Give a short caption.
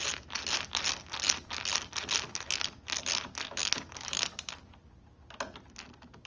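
Small hand driver turning a screw into a freshly drilled hole in a router lift, the screw cutting its own threads.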